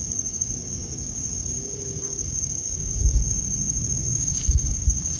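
An insect trilling steadily at a high pitch, cricket-like, with a few sharp knocks about four and a half seconds in.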